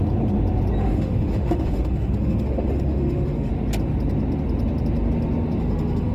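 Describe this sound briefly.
Steady low rumble of a car's engine and tyres while driving.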